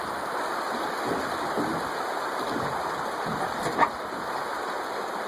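Fast river current rushing and splashing around a drifting boat, a steady churning water noise, with one brief knock about three and a half seconds in.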